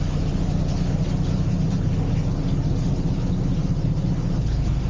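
Narrowboat engine idling steadily, a low, even rumble.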